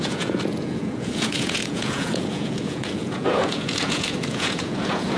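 Y-strap traction on the neck: scattered crackling and clicks as the strap is pulled, with one sharp click about two and a half seconds in.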